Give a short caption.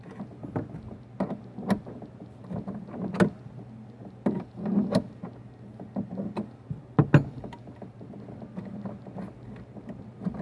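Irregular clicks and knocks of a hand tool and plastic trim as the dashboard and instrument-cluster surround of a Dodge Neon SRT-4 are worked on, with a steady low hum underneath.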